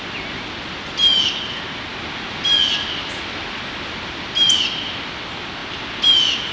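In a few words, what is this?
bird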